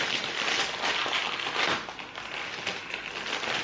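Thin plastic toy wrapper crinkling and crackling as it is torn open and worked off a squishy toy, irregular throughout, with a sharper crackle about two seconds in.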